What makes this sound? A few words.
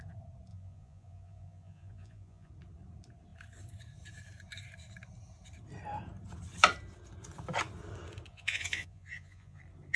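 scissors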